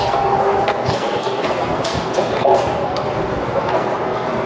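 Scattered light clicks and knocks of hands working a wire into the holder on a ditch light bracket, over a steady background hiss.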